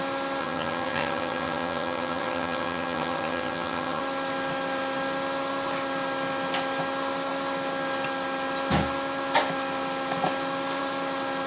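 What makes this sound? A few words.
incubator fan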